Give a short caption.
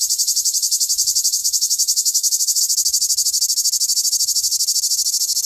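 A male cicada singing.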